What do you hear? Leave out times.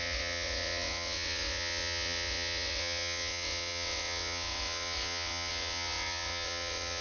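Electric dog-grooming clippers running with a steady hum.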